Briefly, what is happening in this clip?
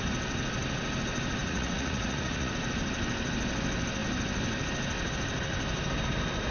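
Bell helicopter in flight, heard from inside the cabin: steady rotor and engine noise with a constant high whine over a low rumble.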